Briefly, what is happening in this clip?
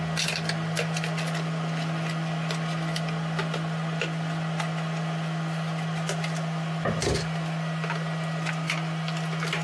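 Scissors snipping and clicking through clear plastic wrap.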